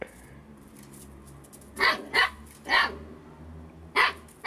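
Eight-week-old Siberian Husky puppy giving five short, high play barks in two quick pairs with a single one between.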